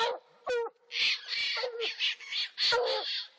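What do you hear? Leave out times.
Coonhounds tree barking.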